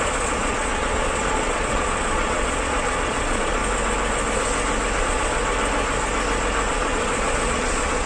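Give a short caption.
Fish frying in hot oil in a wok, a steady sizzle, over the continuous low hum of a boat's engine.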